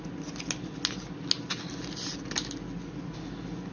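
Paper screen-cleaning wipe sachet being opened by hand: scattered small clicks and crinkles, with a brief rustle about two seconds in.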